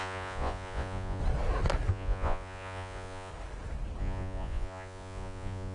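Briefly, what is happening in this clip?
Wind buffeting the microphone: a steady low rumble throughout.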